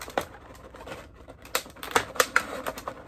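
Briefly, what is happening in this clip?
Clear plastic blister packaging crinkling and clicking as it is handled and pulled open to free a vinyl figure, with many sharp crackles and snaps.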